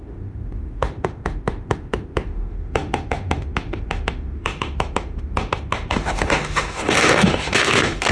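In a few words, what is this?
fingernail tapping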